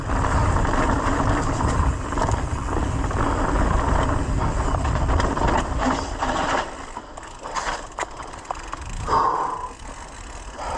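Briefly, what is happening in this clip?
Mountain bike riding down a rocky dirt trail: tyres running over loose stones and the bike rattling, over a steady low rumble.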